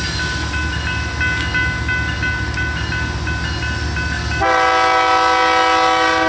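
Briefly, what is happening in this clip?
Approaching BNSF diesel freight locomotives, their engines rumbling and growing louder.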